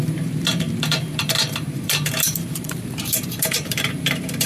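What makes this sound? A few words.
screwdriver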